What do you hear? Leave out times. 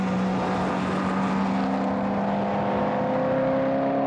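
Several historic racing cars at full throttle, their engine notes overlapping and rising as they accelerate away through the gears.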